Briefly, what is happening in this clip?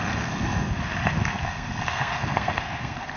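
A pickup truck drives up and passes close by.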